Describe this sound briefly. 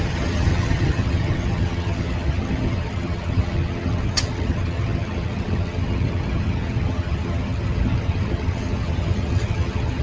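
A steady low mechanical hum, unchanging throughout, with a few faint clicks and taps.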